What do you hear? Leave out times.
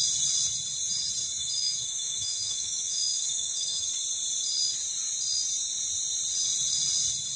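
Night-time chorus of rainforest crickets and other insects: a dense, high-pitched trilling with one steadily pulsing call through it, and a campfire popping now and then.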